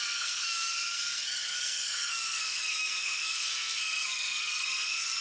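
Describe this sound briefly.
Handheld electric polisher wet-sanding car windshield glass with a No. 7 sanding disc on a foam backing pad: a steady motor whine whose pitch wavers slightly up and down.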